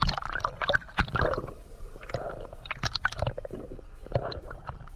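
Water sloshing and gurgling around a submerged camera's microphone in its waterproof housing, with irregular sharp pops and splashes over a steady low rumble.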